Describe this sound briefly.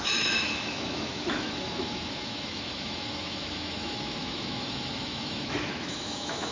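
Foundry sand-mold handling and conveying line running.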